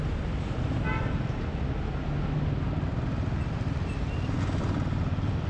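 Yamaha R15's single-cylinder engine running at low speed in slow traffic, over steady road and traffic noise. A short vehicle horn toot sounds about a second in.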